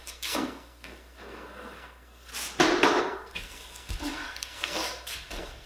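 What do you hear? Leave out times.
Toys and books being handled by a baby and an adult on a play mat.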